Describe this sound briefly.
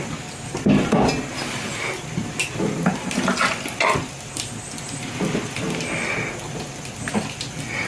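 Cast iron pot and kitchen utensils knocking and clinking, with four louder clatters spread through and quieter scraping and handling of bread in the pot between them.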